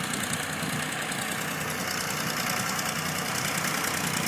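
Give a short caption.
Vintage farm tractor engines running as a line of old tractors drives past one after another.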